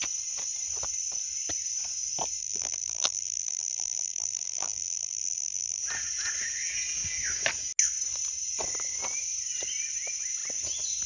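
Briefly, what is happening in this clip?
Steady high-pitched chorus of forest insects, with scattered close clicks, snaps and rustles throughout.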